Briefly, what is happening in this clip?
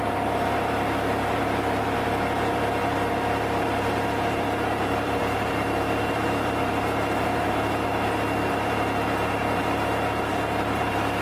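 GM TDH-5303 transit bus's diesel engine running at a steady speed, a constant drone that does not rise or fall.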